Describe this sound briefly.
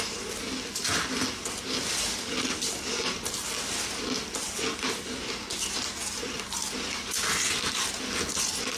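Close-up crunching and chewing of snow-like white ice: a run of short, crisp crunches as a chunk is bitten and chewed.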